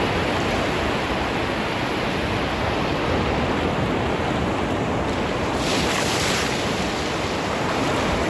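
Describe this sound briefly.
Ocean surf washing onto a pebbly beach, a steady rushing wash of waves.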